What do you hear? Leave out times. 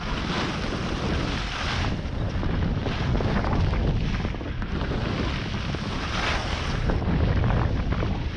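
Wind rushing over the microphone of a camera worn by a skier on a downhill run.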